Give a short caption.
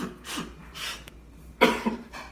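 A young man coughing hard in several bursts.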